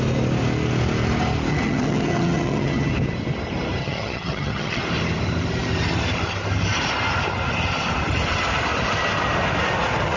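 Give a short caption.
Airbus A320-214 airliner's jet engines during landing, with a steady jet roar and a high fan whine that slowly falls in pitch.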